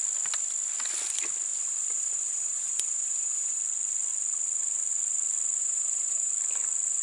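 Steady, high-pitched insect chorus, with a few faint ticks and rustles near the start and again about six and a half seconds in.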